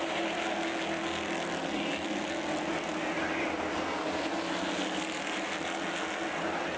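A pack of late model stock cars racing, their V8 engines running together in a steady, loud, dense drone.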